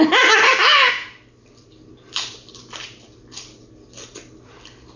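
A short laugh, then about half a dozen crisp crunches as a mouthful of lettuce wrapped around noodles is bitten into and chewed.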